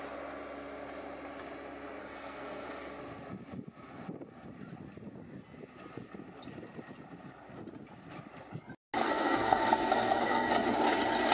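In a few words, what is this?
engine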